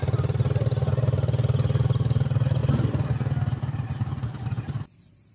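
A small engine running steadily close by, with faint voices underneath. It cuts off suddenly about five seconds in.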